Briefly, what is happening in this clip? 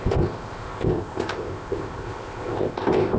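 ¾-inch PVC pipe being handled and pushed into a cement-coated PVC fitting on a plastic rain barrel: faint, scattered clicks and scrapes of plastic on plastic.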